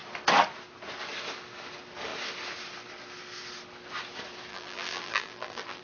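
Rubber-gloved hands wiping with a paper towel and handling soap-making cups, giving a rustling, rubbing sound with a few light clicks. A sharp knock comes about half a second in, and a faint steady hum runs underneath.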